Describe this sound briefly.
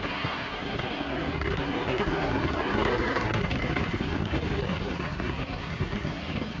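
Yamaha R1 crossplane-crank inline-four with Yoshimura carbon silencers and no catalytic converter, running at track speed under wind rush on the onboard microphone.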